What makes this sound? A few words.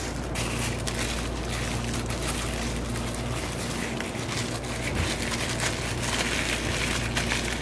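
plastic bag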